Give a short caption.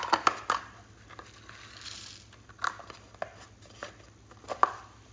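Hands handling small plastic cosmetic containers, caps and a plastic case over a plastic bowl: scattered clicks and snaps.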